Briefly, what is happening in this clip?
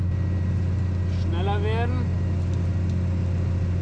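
Fendt 926 Vario tractor's six-cylinder diesel engine running steadily under load, heard from inside the cab.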